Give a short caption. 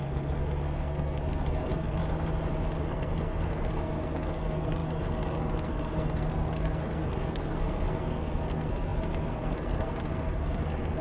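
Toyota Land Cruiser HDJ100's 4.2-litre straight-six turbodiesel running steadily under way, heard inside the cab while the truck drives a snowy track on snow chains.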